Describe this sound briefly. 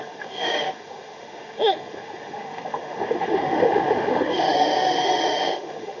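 Scuba diver breathing through a regulator underwater.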